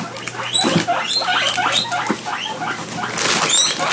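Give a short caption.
Guinea pigs chewing lettuce, a quick run of small crunches.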